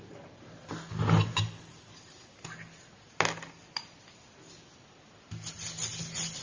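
A brush scrubbing the solder side of a printed circuit board wet with isopropyl alcohol: a continuous scratchy rubbing that starts about five seconds in. Before it come a few short knocks and clicks as the board and brush are handled.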